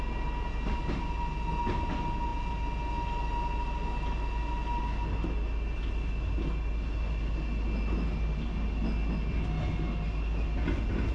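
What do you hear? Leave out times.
Keifuku Electric Railroad (Randen) electric railcar running, heard from the cab.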